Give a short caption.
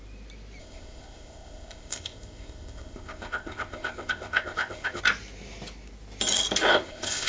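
Hand scriber scratching marking-out lines into a 6 mm metal plate against a small square.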